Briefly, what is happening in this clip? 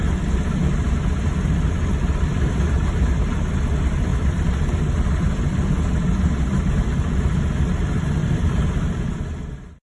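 Engines of a Woodings rail motor car and the gasoline rail mower it is pushing through tall grass, running steadily.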